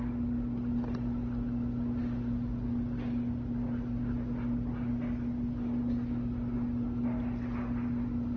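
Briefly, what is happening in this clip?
A steady low machine hum at an unchanging pitch, with faint scattered soft ticks and rustles over it.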